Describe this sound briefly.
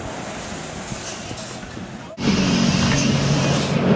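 Steady rushing, hissing noise of a ski-aerials splash pool's air bubbler churning the water.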